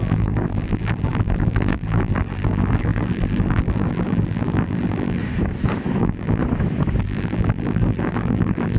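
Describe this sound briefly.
Strong wind buffeting the microphone in uneven gusts, over the rush of choppy water.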